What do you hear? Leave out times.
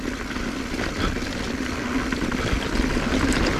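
2021 Giant Trance X 29 3 full-suspension mountain bike descending a dirt bike-park trail: a steady rolling rumble with a low hum, with many small rattles and knocks from tyres and bike over rough ground and wind on the microphone.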